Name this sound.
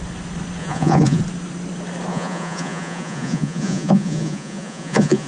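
kayak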